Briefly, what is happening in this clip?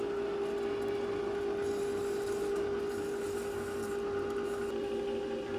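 Cuisinart electric ice cream maker running with a steady motor hum, its frozen bowl turning against the paddle.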